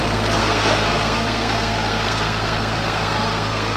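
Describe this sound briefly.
Farm tractor diesel engine idling steadily close by, with a deep even hum.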